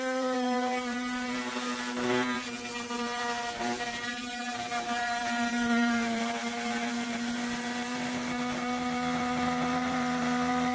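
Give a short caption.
Cordless oscillating multi-tool running with a steady buzz as its blade cuts into the boot-floor carpet and trim along a marked line.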